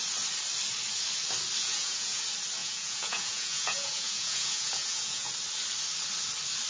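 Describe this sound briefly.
Bottle gourd strips and shrimp sizzling steadily in oil in a nonstick pan, with occasional light taps and scrapes of a wooden spatula stirring them.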